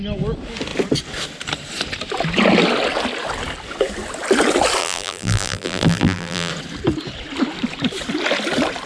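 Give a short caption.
Kayak paddles dipping and splashing in river water in irregular strokes.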